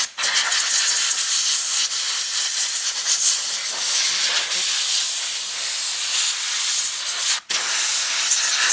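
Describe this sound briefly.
High-pressure spray nozzle hissing steadily against a freshly blasted aluminium crankcase, stopping briefly several times.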